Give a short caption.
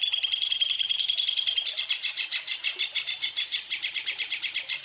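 Green leafbird (cucak ijo) singing loudly in bright, high phrases broken by short pauses.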